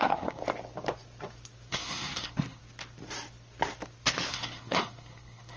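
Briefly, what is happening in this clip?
A taped paper padded mailer being handled and pulled open: irregular crinkling and tearing of paper and tape with sharp crackles.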